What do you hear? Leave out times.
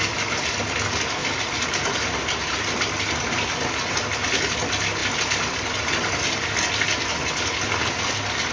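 Water running steadily from a tap into a bathtub.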